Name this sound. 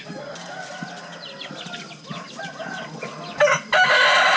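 rooster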